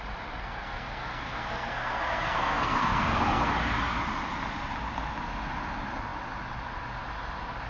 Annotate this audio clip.
Soundscapes > Urban
Tascam DR680 Mk2 and two Audio-Technica U851